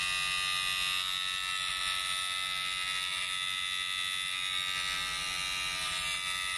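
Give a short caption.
Small DC hobby motor running a homemade diesel engine model, giving a steady, even electric whine with a low buzz under it.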